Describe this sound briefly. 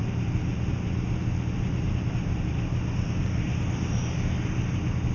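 Boeing 737 jet engines on approach.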